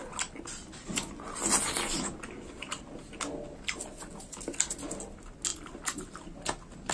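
Close-miked chewing of ripe long mulberries: a scatter of short wet mouth clicks and squelches as the soft fruit is bitten and chewed.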